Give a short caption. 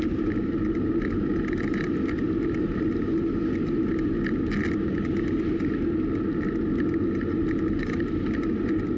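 Steady rush of wind and road noise from a road bike being ridden along a city street, picked up by a camera mounted on the bike, mostly a low rumble with an even level throughout.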